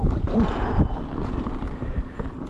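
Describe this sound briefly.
Mountain bike rolling fast over a leaf-covered dirt trail, with the tyres rumbling and the bike rattling and knocking over bumps.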